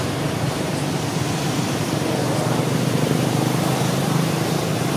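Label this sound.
background noise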